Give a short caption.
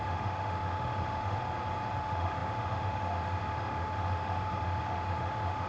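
Steady whir of a BGA rework station's hot-air blower, with a constant whine over a low hum.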